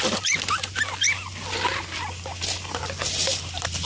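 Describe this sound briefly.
Young puppies squeaking and whimpering in short, high cries while they nurse, with the mother dog eating from a plastic bowl.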